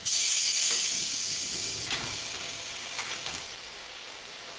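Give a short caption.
Compressed air hissing out of a stopped electric train's pneumatic equipment.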